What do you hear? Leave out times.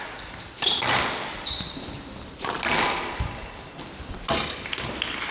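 Squash ball being struck by rackets and rebounding off the walls of a glass show court in a large hall.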